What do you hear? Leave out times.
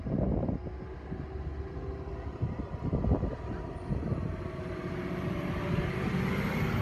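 Fire engines leaving on a call. First come a few short horn blasts and the noise of a truck passing close.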